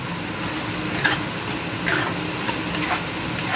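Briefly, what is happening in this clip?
Beech mushrooms and snow peas sizzling in a hot stainless steel wok, with a spatula scraping and tapping against the pan from time to time.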